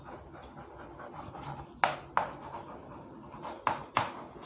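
Chalk writing on a chalkboard: faint scratchy strokes, with sharp taps of the chalk against the board, two about two seconds in and two more near the end.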